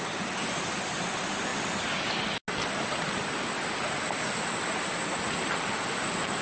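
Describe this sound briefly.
Steady woodland ambience.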